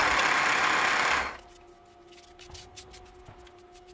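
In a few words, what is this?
milling machine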